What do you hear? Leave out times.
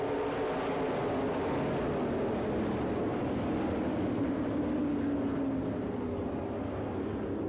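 A pack of USRA B-Modified dirt-track race cars running their V8 engines at racing speed, the engine notes rising and falling as they go through the turns.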